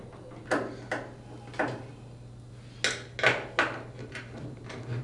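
Irregular light clicks and taps of a screwdriver working the screws out of a front-load washer's sheet-metal rear access panel, about half a dozen, over a faint steady low hum.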